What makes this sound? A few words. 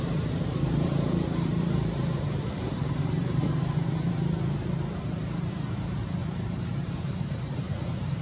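background noise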